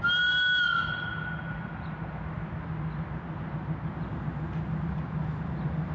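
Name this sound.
locomotive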